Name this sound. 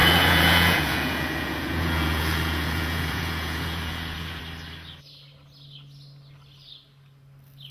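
vehicle engine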